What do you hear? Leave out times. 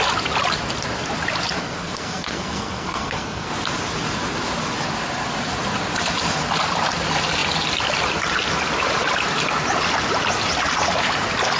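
Shallow stream water trickling, with irregular splashes and sloshes from bare feet wading through it.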